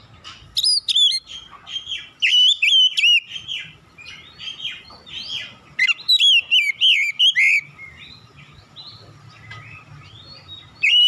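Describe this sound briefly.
Caged Oriental magpie-robin (kacer) singing.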